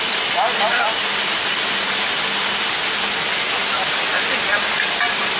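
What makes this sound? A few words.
mine machinery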